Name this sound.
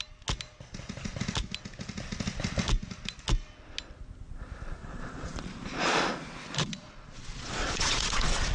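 paintball marker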